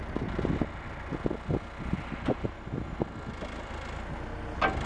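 Kobelco 80CS excavator's diesel engine running steadily while the arm and bucket move, with wind buffeting the microphone. A brief higher-pitched sound comes near the end.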